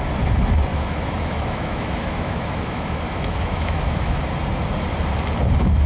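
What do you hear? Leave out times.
Hurricane wind and heavy rain heard from inside a vehicle: a steady rush with low rumbling gusts buffeting the microphone.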